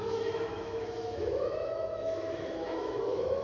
köln - performance by f.schulte
perfomance by frank schulte at K22, during the plan09 event at Körnerstr., Köln. Frank uses sounds from the radio aporee map for his artwork.